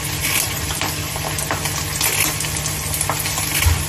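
Eggs frying in a pan with a steady, soft sizzle, and several sharp little clicks of kitchen scissors snipping green onions over the pan.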